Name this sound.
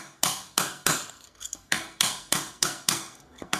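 hammer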